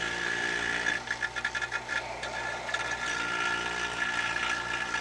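Vevor 4.5 cfm rotary-vane vacuum pump running steadily, with a stretch of rapid fluttering from about one to three and a half seconds in, as it pulls vacuum on a plain rubber hose that collapses under the suction.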